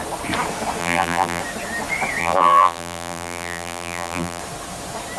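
Chickens clucking in short, wavering calls, with one louder call about two and a half seconds in.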